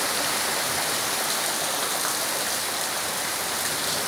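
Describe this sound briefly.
Heavy rain pouring steadily onto grass, puddles and a flooded yard, a dense even hiss of drops.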